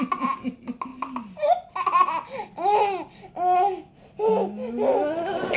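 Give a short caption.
Baby belly laughing in fits.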